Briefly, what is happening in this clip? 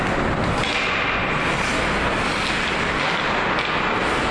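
Steady noise of an ice hockey game in play in a rink.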